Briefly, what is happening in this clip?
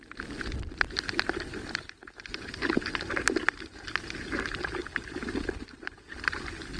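Underwater sound picked up by a submerged camera on a coral reef: a steady bubbling, crackling water noise.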